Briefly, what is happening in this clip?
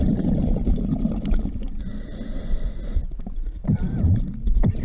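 Scuba diver breathing through a regulator underwater: bursts of rumbling, gurgling exhaust bubbles alternating with short hisses of inhaled air, repeating over several breaths.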